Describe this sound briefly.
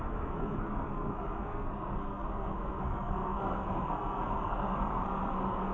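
Steady road and tyre noise with engine hum, heard from inside a car cabin while driving on a highway.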